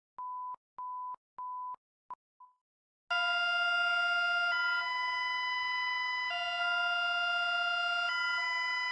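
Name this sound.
emergency alert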